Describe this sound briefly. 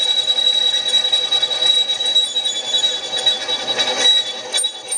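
Milling machine's horizontal-head spindle driving a twist drill into duplex stainless steel plate, cutting a tapping-size hole for a 1/8 BSP boiler stay. A steady high-pitched whine runs over the machine's running.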